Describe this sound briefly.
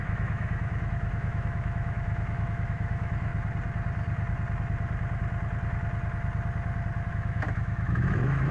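Triumph Street Twin's 900 cc parallel-twin engine idling steadily.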